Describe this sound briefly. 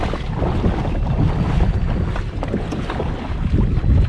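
Wind buffeting the microphone in a steady low rumble, with light splashing as a person wades through shallow water towing a kayak.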